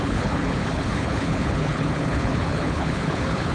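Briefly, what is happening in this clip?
Steady outdoor rumble of wind buffeting the microphone over a distant traffic hum, even throughout with no distinct events.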